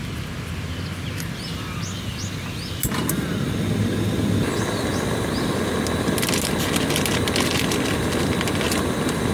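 A single sharp click about three seconds in, then a portable gas burner lit and running with a steady rush of flame.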